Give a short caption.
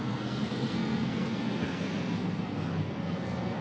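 A pack of race cars and a school bus racing around an oval track, many engines running together, loud and steady, with engine pitch rising and falling as vehicles pass.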